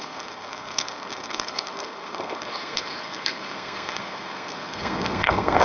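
Sparse crackling and clicking from dry grass tinder and a small stick fire, with one louder knock about five seconds in.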